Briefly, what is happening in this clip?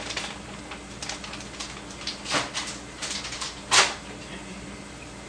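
Small clicks and rattles from bagged precooked chicken cubes being tipped into a frying pan.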